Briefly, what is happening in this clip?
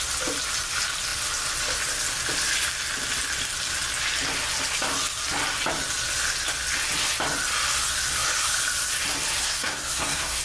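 Pork chops sizzling steadily as they brown in the fat left after their cooking water has boiled off, with a fork now and then clicking and scraping against the skillet as the chops are moved.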